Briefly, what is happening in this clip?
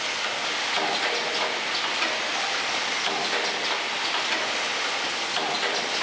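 Clothes-peg assembling machine running: its vibratory bowl feeders give a steady, dense rattle of plastic peg parts, with the pneumatic assembly station clacking and hissing in a repeating cycle.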